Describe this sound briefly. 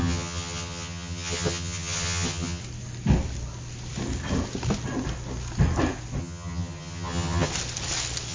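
Thin plastic grocery bag crinkling and rustling in repeated bursts as a cat moves about inside it, with a few dull thumps in between.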